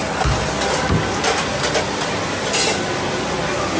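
Kitchen utensils and containers clattering at a crepe stall: one sharp knock about half a second in, a second knock about a second in, then lighter clicks over steady background noise.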